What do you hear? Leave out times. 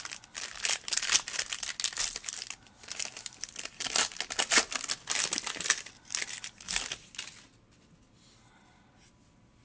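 Hands handling a trading-card box and cards, with scattered taps and clicks.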